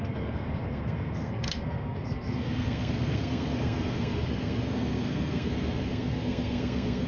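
Engine and road noise inside a heavy truck's cab while driving at highway speed, steady throughout. A short sharp click about one and a half seconds in; just after it a steady low engine hum comes up and holds.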